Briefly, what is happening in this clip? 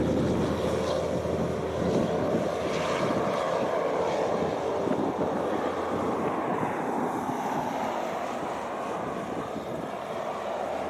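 Heavy diesel truck-and-trailer unit's engine running steadily as it passes on the highway and pulls away.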